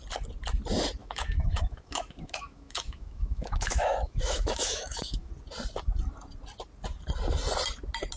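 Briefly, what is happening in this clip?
Close-miked eating: wooden chopsticks click and scrape against a ceramic bowl as rice is pushed into the mouth from the rim, with chewing and mouth sounds. Several louder noisy bursts come as he sucks food in from the bowl.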